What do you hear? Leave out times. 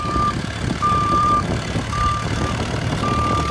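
JCB 1550B loader backhoe's diesel engine running as the machine moves.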